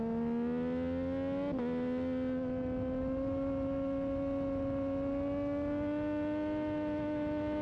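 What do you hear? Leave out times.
Sport motorcycle engine running at high revs under way, holding a fairly steady pitch.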